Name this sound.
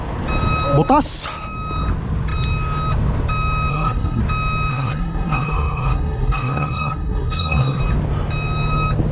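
backup alarm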